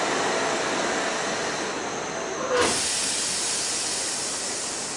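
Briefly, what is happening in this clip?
Steady noise inside a Kyoto Municipal Subway 20 series car.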